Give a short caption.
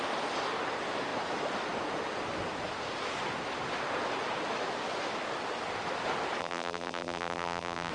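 Sea waves washing in a continuous rushing that swells and eases slowly.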